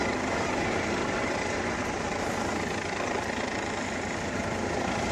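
Steady engine drone with no clear rhythm, from a running motor vehicle.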